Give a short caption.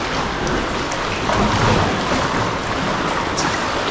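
Steady wash and slosh of seawater around the camera.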